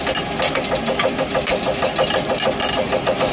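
Ghee crackling and sizzling on a hot cast-iron tawa under pav buns: a quick, irregular ticking over a faint steady hum.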